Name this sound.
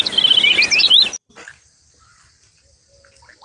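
bird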